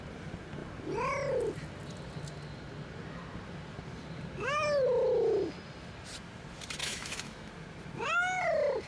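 Cat meowing three times, each call rising then falling in pitch, the middle one the longest, with a short hiss between the second and third calls.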